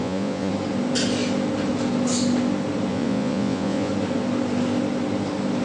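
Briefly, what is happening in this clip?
Steady hum of a kitchen range hood's exhaust fan running above a gas stove.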